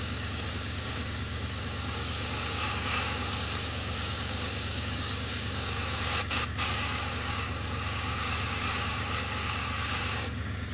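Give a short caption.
Gravity-feed airbrush hissing steadily with air, over the low hum of an air compressor running.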